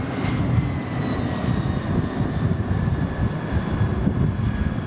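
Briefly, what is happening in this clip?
Jet airliner engines: a heavy rumble with a high whine that slowly falls in pitch.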